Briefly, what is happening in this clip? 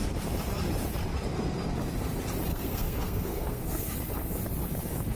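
Passenger train running along the track, heard from an open coach window: a steady, loud rumble of the wheels on the rails, mixed with the rush of air past the carriage.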